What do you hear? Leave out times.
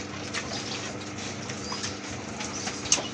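A sow and her piglets chewing fresh greens: a steady patter of wet crunching and smacking, with faint high chirps recurring throughout.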